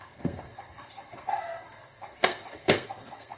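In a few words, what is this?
chicken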